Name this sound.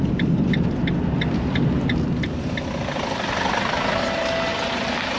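van engine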